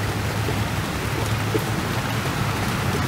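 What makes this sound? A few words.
rain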